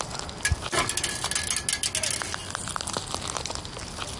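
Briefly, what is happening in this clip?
Toy slime being squeezed and stretched by hand, making irregular small pops and clicks.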